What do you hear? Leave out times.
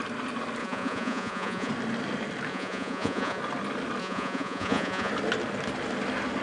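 00 gauge model train running: a Bachmann BR Standard 3MT tank locomotive hauling six-wheel milk tankers and vans.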